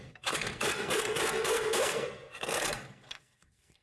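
Air impact wrench rattling as it spins the upper ball joint nut off the steering knuckle: one run of about two seconds, then a short second burst.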